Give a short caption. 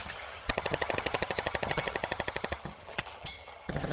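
Full-automatic machine-gun fire: bursts of rapid shots.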